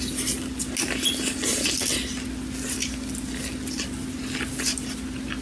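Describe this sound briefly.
A person chewing boiled corn on the cob close to the microphone: soft wet mouth clicks and smacks scattered irregularly, over a steady low hum.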